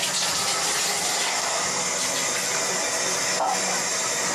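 Water running steadily from a tap, starting and stopping abruptly, with a short sharp knock about three and a half seconds in.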